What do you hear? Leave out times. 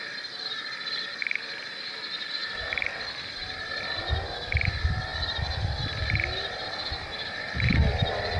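A frog chorus.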